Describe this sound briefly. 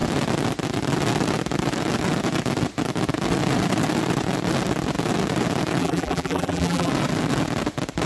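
Daytime fireworks barrage, its bangs and crackle running together into a loud, continuous rumble with no real pause.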